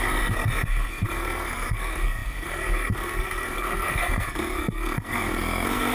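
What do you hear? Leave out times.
Dirt bike engine running under load, riding a rough trail, with scattered sharp knocks and rattles as the bike goes over bumps.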